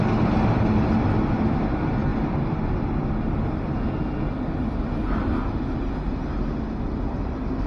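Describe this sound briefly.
Passenger train rolling past along the platform.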